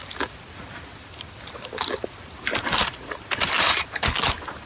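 Crisp crunching of a deep-fried egg roll's wrapper: a bite right at the start, then several more crunchy bursts as it is chewed over the next few seconds.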